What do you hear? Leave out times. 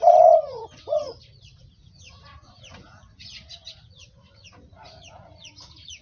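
Spotted dove cooing.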